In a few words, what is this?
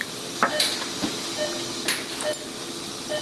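patient monitor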